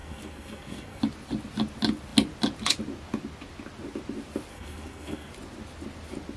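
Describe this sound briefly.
A screwdriver turning out small screws from the plastic housing of an Atomstack laser air-assist pump: a run of short scraping clicks.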